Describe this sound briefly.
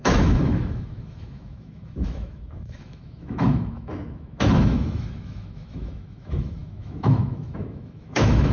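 Retractable telescopic bleacher seating being handled.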